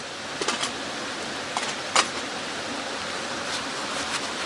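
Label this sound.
metal cookware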